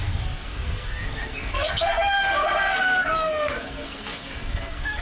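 A rooster crows once, a long call of about two seconds starting about one and a half seconds in, with small birds chirping around it.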